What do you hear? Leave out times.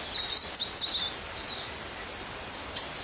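Short high-pitched chirps and squeaks from a small animal, some sweeping downward, scattered irregularly over a steady outdoor hiss.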